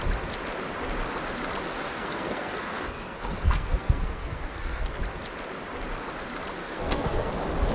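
Steady rush of flowing river water, with gusts of wind buffeting the microphone about three and a half seconds in and again near the end.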